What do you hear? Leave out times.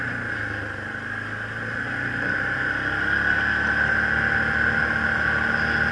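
Yamaha Kodiak ATV running while being ridden, with a steady high whine over the engine.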